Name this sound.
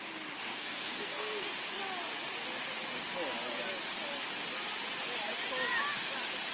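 waterfall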